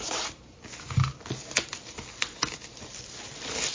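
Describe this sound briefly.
Cardboard trading-card hobby box being handled and opened: rustling, scraping and crinkling of cardboard and wrapping, with a few small taps and knocks.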